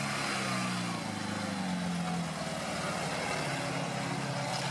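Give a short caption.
GAZ-66 truck's engine working hard as the truck drives through deep mud, its pitch rising and falling as the revs change.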